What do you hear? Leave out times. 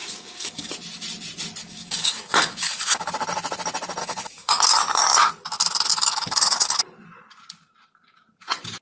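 Hand-work on stacked XPS foam parts: rubbing and scratching of the foam, with a steel bolt, washers and nut clinking as they are handled and fitted. It comes in three separate bursts with quiet pauses between.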